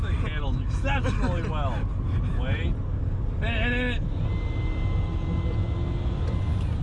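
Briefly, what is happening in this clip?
Chevrolet Cobalt fitted with two electric turbochargers, heard from inside the cabin while driving on a track: a steady, loud engine and road rumble, with voices and laughter over it.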